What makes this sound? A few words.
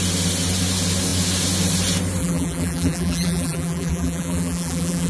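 airbrush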